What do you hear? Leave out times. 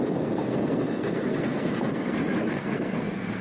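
A snowmobile engine some way off, its note falling slowly and steadily in pitch as the sled slows down, with wind buffeting the microphone.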